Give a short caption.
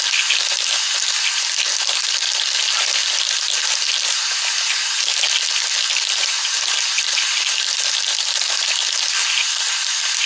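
Fingers typing quickly on a laptop keyboard: a dense, irregular run of light key clicks over a faint hiss.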